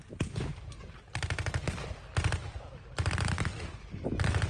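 Machine guns firing blanks in a staged battle: a single shot, then four short bursts of rapid fire.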